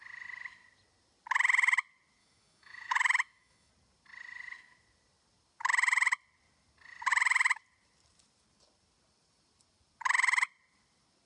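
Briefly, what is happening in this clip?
A tree frog's mating calls.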